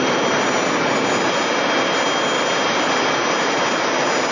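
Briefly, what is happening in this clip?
GE LM2500 gas turbine running steadily: a loud jet roar with high whine tones over a broad hiss.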